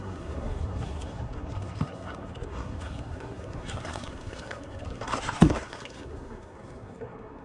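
Water lapping against a small inflatable boat, with small ticks and creaks. About five and a half seconds in there is one sudden loud thump.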